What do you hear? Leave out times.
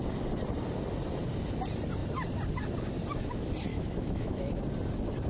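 Steady rumble of a motorcycle under way: the engine running mixed with wind buffeting the phone's microphone.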